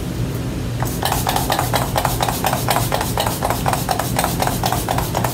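A pump bottle of MAC Fix+ setting spray misting over a made-up face. It gives many short, hissy spritzes in quick succession, starting about a second in.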